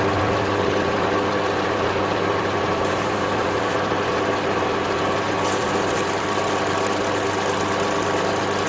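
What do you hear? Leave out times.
Metal lathe running steadily, a constant motor and gear hum, while its cutter turns down the outer surface of a white polyamide roller.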